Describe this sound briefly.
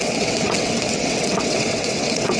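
Eggplant and bell pepper frying in a pan over a wood fire pit: a steady sizzle.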